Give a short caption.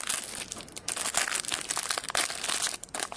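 Plastic wrapper crinkling and crackling as a pack of football cards is handled and unwrapped by hand.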